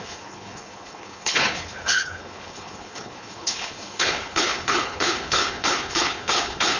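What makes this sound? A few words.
hammer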